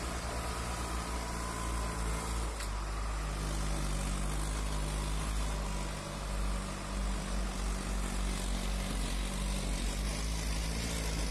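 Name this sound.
tractor engine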